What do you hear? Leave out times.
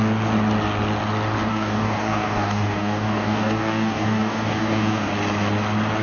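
Greenworks Pro 80V battery lawn mower's electric motor and blade: after a few clicks.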